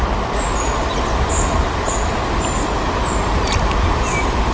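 Steady rush of a small stream running over a shallow riffle, with a bird's short high chirps repeating about twice a second above it.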